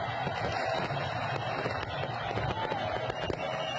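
Fireworks going off: many sharp pops and crackles over a steady, dense noisy din.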